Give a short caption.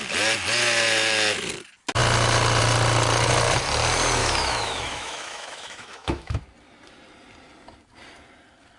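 Power tools working an aluminum rack plate, heard as several short clips.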